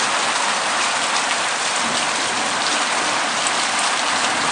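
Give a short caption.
Heavy rain falling steadily: an even hiss of rain on the street and awning, with water streaming off the awning's edge and fine ticks of individual drops.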